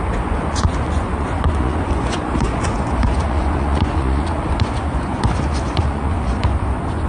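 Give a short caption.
Basketball dribbled on an outdoor asphalt court.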